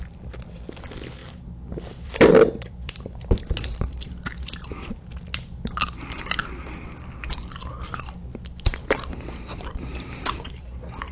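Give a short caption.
Close-miked chewing and biting of McDonald's chicken nuggets: wet mouth sounds and small crunches.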